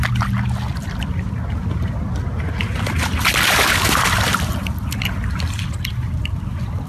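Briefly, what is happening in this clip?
Huskies running through shallow standing water, their paws sloshing and splashing.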